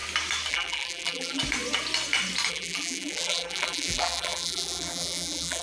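Minced garlic and chopped onion sizzling in hot vegetable oil in a stainless-steel wok, with a metal spatula scraping and clinking against the pan as they are stirred; the clinks come thickest in the first half.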